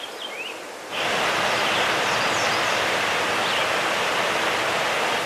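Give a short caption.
Songbirds calling in short high chirps and trills over a steady outdoor hiss.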